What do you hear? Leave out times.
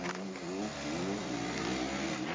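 Hercules K 125 BW military motorcycle's 125 cc two-stroke single-cylinder engine being revved up and down as it is ridden off-road, the engine note rising and falling over and over.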